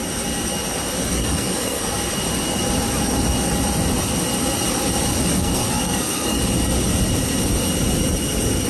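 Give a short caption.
Steady whine and rumble of jet airliner turbines on an airport apron, with several high tones held level over a rough low rumble.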